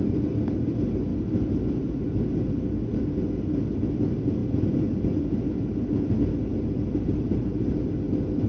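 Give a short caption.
Steady jet airliner cabin noise beside the wing engine: the turbofan running and the airflow making an even rumble with a faint steady hum. The aircraft is descending on approach to landing.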